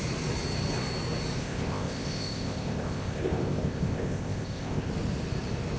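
Freight train of hopper cars rolling past behind a steam locomotive: a steady rumble of wheels on rail, with a thin high whine running through it.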